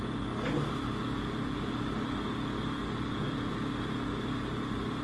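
Steady low hum and hiss of background noise, with one faint short knock just under half a second in.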